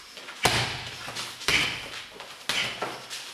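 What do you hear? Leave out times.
Gloved punches landing on a shaped heavy boxing bag.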